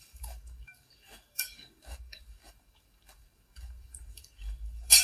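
Close-up eating sounds: chewing, with small clicks of a metal spoon against a ceramic plate, a sharp clink about one and a half seconds in and a louder one near the end.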